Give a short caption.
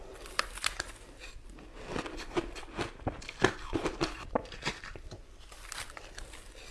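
Crushed ice being bitten and chewed: a close, irregular run of crunches and crackles.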